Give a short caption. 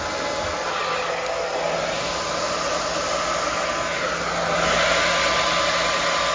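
Handheld hair dryer running on a low setting: a steady rush of air with a faint motor hum as it blows wet acrylic paint across a canvas.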